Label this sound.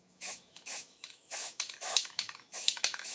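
spray can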